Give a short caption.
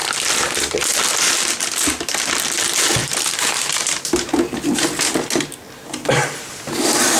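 Plastic anti-static bag crinkling as a motherboard is slid out of it and handled.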